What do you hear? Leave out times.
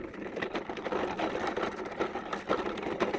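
A bicycle rattling and clicking as it is moved over rough gravel ground, heard through the camera mounted on its handlebars.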